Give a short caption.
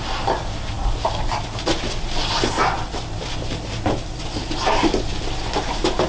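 Dogs playing around a person: scattered light knocks and scuffles with short breathy snuffles, over a low steady hum.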